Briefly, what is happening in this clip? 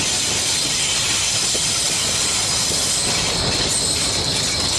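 Train moving past with a loud, high-pitched wheel squeal in two steady tones over the rumble of the wheels.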